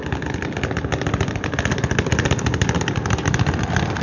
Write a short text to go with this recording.
evening ambience in between housing area and court district / job center, few people passing-by, blackbirds, distant train. the area seems deserted after business hours. (SD702, Audio Technica BP4025)